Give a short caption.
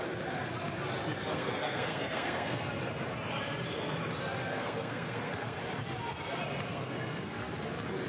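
Busy gym during a basketball game: a ball dribbling on the hardwood court and steady crowd chatter in the echoing hall.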